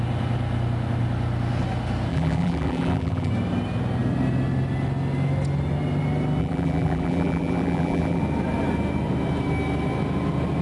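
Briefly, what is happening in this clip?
Detroit Diesel 6V92TA two-stroke V6 diesel of a 1995 Nova Bus Classic idling steadily with an even low throb while the bus stands.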